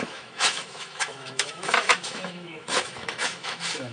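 A run of short, irregular knocks and rustles: handling noise as a person is laid down onto a rope-strung wooden cot.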